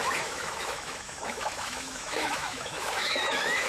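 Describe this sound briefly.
Water splashing and churning as people thrash and wrestle in a shallow stream, in quick irregular splashes.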